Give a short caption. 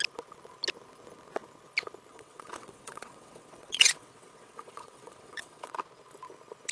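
Crochet hook and yarn being worked by hand at close range: scattered light clicks and small squeaks.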